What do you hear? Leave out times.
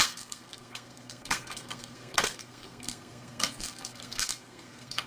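Irregular small clicks and taps of plastic wire connectors and fingers against the sheet-metal chassis of a Dell 2005FPW LCD monitor as the connectors are worked out of its circuit board, over a faint steady low hum.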